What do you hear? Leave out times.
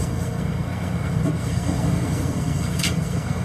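Steady low background rumble with light pen-on-paper sounds as a pen draws a box on a worksheet.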